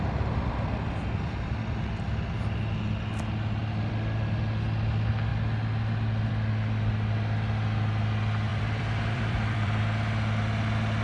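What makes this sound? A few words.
truck engine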